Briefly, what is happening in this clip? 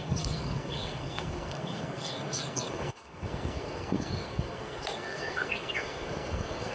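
Small birds chirping over a steady outdoor background hiss, with a few sharp clicks and light knocks from plastic vacuum-cleaner parts being handled.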